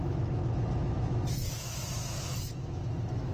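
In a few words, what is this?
air drain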